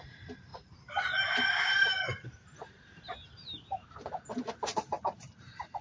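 A gamefowl rooster crows once, about a second in, for a little over a second. Scattered short clucks and clicks from the chickens in the pen follow.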